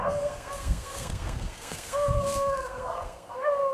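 Pack of beagles baying on a rabbit's track, a series of long, level bays.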